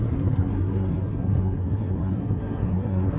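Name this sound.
car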